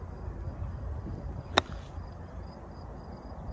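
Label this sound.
golf club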